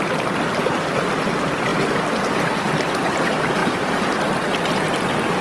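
A shallow, rocky mountain stream flowing and rippling over stones: a steady, even wash of running water.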